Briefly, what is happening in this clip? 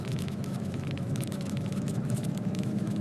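Truck engine running steadily while driving, heard from inside the cab as a low drone, with many small rattles and clicks from the cab on top.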